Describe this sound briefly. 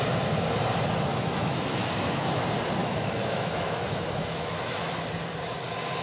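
Gulfstream G650 business jet's Rolls-Royce BR725 turbofans running at taxi power.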